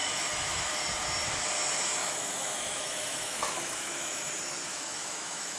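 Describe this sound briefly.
Canister vacuum cleaner running steadily: a loud rushing suction noise with a thin high whine.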